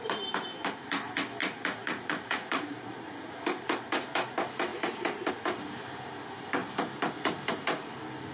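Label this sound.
knocking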